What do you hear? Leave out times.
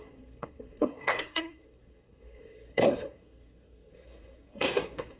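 Kitchenware clinking and knocking as food is dished up: a glass pot lid, a plate and a serving utensil handled.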